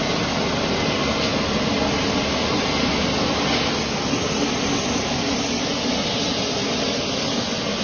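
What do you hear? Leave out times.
Steady loud whine and rumble of a military transport aircraft's gas turbine running on the ground, with a high whine held throughout.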